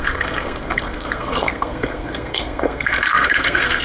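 Close-up mouth sounds of eating and drinking: small wet clicks of chewing and sips from a glass of iced drink, with a louder gulp about three seconds in and a sharp knock near the end as the glass is set down.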